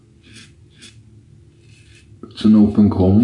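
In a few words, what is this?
safety razor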